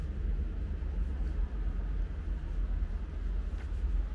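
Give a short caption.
Steady low rumble of ambient noise in a vast underground salt-mine chamber, with a few faint, short distant clicks.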